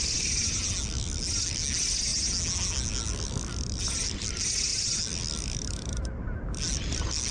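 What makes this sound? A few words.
fishing reel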